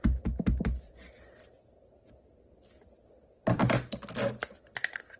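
A rubber stamp tapped repeatedly onto an ink pad and pressed down on cardstock: a quick run of light taps with dull knocks, a short pause, then a cluster of sharper knocks and handling noise about three and a half seconds in.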